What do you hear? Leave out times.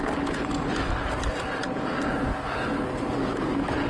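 Mountain bike ridden along a dirt singletrack: tyres running over packed dirt and dry leaves with a steady rushing noise, and the bike's chain and frame rattling in many sharp clicks and knocks over the bumps.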